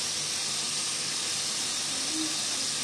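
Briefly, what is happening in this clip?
Yarn twisting machine running: spindles and rollers give a steady, loud whirring hiss over a low hum.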